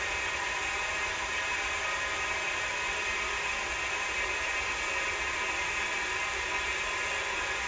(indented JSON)
{
  "title": "Erkelenz, Pesch, Garzweiler II - watering equipment",
  "date": "2012-04-03 16:20:00",
  "description": "periodic watering of the surface, near village Pesch, at the edge of Garzweiler II coal mining, probably to prevent dust or to compact the soil befor excavating.\n(tech: SD702, Audio Technica BP4025)",
  "latitude": "51.05",
  "longitude": "6.46",
  "altitude": "97",
  "timezone": "Europe/Berlin"
}